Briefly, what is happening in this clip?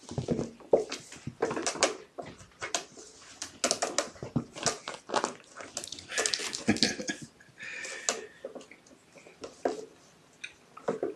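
Kittens scrambling around and on a plastic pet scale tray.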